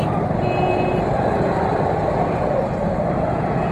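Steady rumble of idling motorcycles and other traffic in a jam, picked up by an action camera's built-in microphone, with short horn tones sounding briefly near the start and again about a second in.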